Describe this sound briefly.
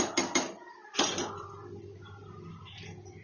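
Kitchen utensils clinking and clattering.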